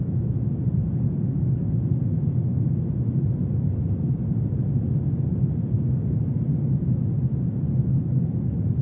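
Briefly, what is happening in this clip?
Airbus A350 cabin noise in the climb after takeoff: a steady low rumble of the Rolls-Royce Trent XWB engines and airflow heard through the fuselage, with a faint high steady whine above it.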